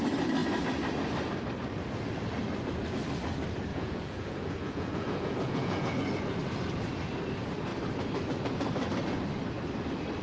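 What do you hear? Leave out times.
Freight train cars rolling past close by: a steady rumble of steel wheels on rail with clacking over the track.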